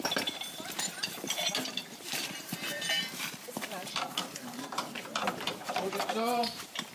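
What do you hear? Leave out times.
Irregular metallic clicks and clanks of hose couplings and fittings being handled and connected at a portable fire pump, with voices calling throughout.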